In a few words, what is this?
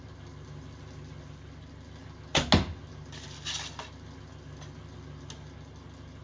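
bow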